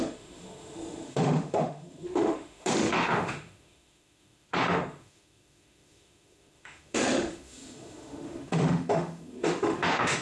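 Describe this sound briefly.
Pool balls knocking against each other, the cushions and the pockets on a pool table: a long run of sharp clacks and knocks in clusters, with short quiet gaps.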